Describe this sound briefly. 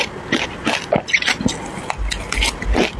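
Shaved ice being chewed close to the microphone.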